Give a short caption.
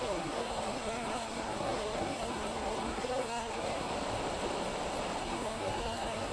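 Steady rush of a fast-flowing river running over rocks.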